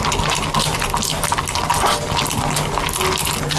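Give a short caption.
A person chewing and smacking their lips while eating rice and chicken by hand: a dense run of wet mouth clicks, with a low hum underneath.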